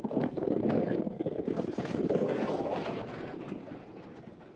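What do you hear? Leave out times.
Bass boat with a Mercury 300R outboard running fast.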